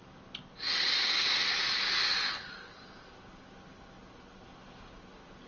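A faint click, then a person's long, forceful breath of about two seconds, taken during a large vape hit.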